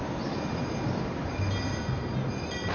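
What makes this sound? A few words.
train wheels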